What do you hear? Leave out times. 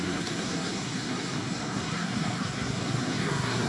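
Motor vehicle engines running steadily.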